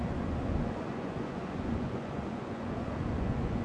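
Jet airliner engines running: a steady rushing noise with a faint low hum that comes and goes.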